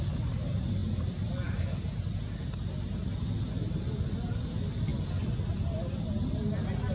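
A steady low rumble with faint human voices in the background and a few light clicks.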